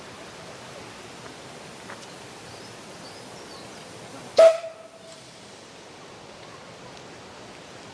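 Narrow-gauge steam locomotive Edward Thomas moving slowly along the track, with one short toot of its whistle about halfway through.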